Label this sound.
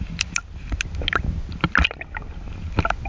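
water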